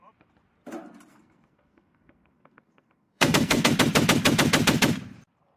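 M2 .50-caliber heavy machine gun firing one burst just under two seconds long, about nine rounds a second. About a second in there is a single fainter shot.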